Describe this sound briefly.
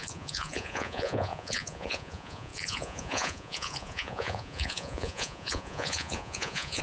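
Close-miked mouth sounds of eating spicy flat rice noodles in a saucy soup: wet chewing and lip smacking in quick, irregular clicks.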